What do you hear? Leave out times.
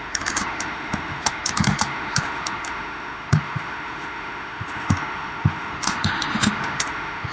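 Typing on a computer keyboard: faint, irregular keystrokes in short runs.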